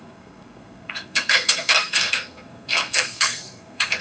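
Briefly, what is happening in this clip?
Steel grade 8 bolts clinking and tapping against the axle clamp plate and the rear-end housing flange as they are fitted by hand.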